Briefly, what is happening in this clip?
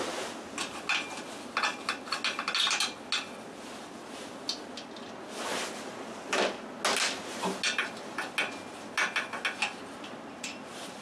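Metal hand tools clinking and clicking as a wrench and socket work the nuts and lock washers off the side cover of a Kohler K440 snowmobile engine: irregular sharp clicks.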